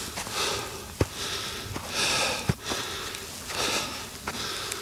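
A person breathing hard and rhythmically while climbing a steep slope, with a breath roughly every one and a half seconds. A few faint footfalls on frozen grass fall between the breaths.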